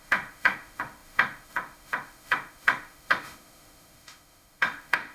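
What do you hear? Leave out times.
Kitchen knife slicing button mushrooms on a wooden cutting board.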